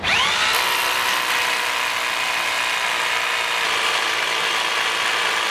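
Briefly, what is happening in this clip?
Corded rotary hammer drilling into a concrete floor.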